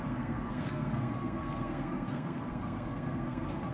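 Steady mechanical hum of a Traeger pellet grill running at cooking temperature, its fan giving a faint even whine over a low rumble.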